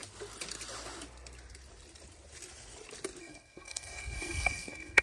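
Small plastic sample container and its cap handled in gloved hands: soft rustling and small clicks, with one sharp click near the end.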